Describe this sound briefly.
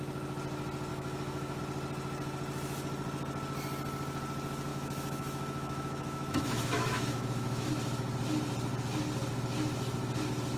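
Maytag dryer running with a steady motor hum as the drum tumbles.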